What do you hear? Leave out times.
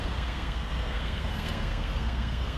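A tractor's engine running steadily as it drives along, heard from on board: a constant low rumble with no change in speed.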